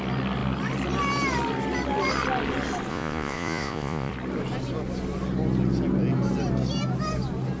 Tréméloir, France - air show
On a sunday at the Air-show, walking through the crowd. Bretiling planes and other old flying machines sounds coming in and out.